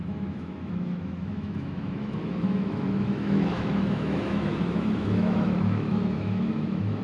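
Small motor scooter riding past close by, its engine swelling to a peak about three and a half seconds in and then fading as it goes.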